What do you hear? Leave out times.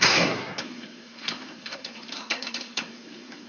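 Cordless impact driver hammering fasteners into a truck bed's sheet-metal corner panel in short loud bursts.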